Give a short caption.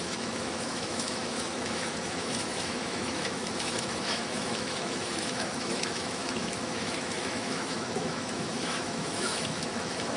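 Steady hiss and low hum of continuous background noise, with a few faint light ticks.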